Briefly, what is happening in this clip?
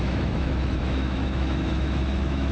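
Steady low rumble of a vehicle on the move: engine and road noise, with no pauses or changes in level.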